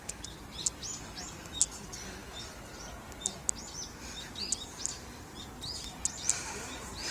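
Small birds chirping: quick, short, high chirps several times a second over a steady low rumble, with a brief hiss of noise near the end.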